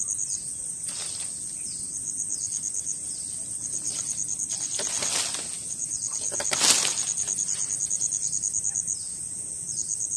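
A pocket knife whittling a small wooden stick, a few sharp scraping cuts with the strongest about six and a half seconds in. Behind them, insects chirp steadily: rapid high pulses in spells of a second or two over a constant high hiss.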